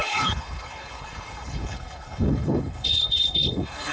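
A vehicle horn sounds with a steady pitch and cuts off about half a second in. Street noise follows, then three short, high-pitched beeps near the end.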